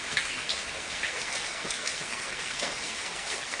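Light rain falling steadily, with scattered individual drips.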